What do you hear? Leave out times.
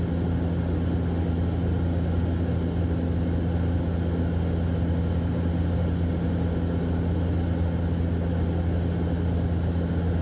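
Steady, loud drone of a De Havilland Dash 8 Q400 turboprop in flight, heard inside the cabin beside the engine.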